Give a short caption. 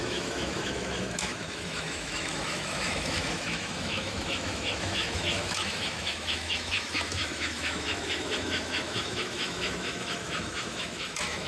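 American Flyer S-gauge model steam locomotives running around the layout, their motors and wheels on the metal track making a steady mechanical run with a fast, even ticking rhythm. About five sharp clicks stand out over it.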